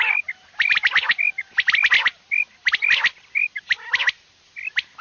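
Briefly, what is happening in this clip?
Common quail calling.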